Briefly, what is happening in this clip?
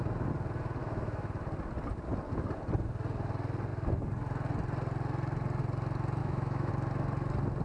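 Motorcycle engine running steadily while riding.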